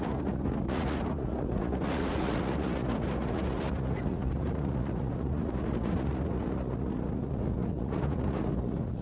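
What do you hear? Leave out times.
Wind buffeting the camera's microphone: a loud, steady low rumble with gustier stretches throughout, with faint voices underneath.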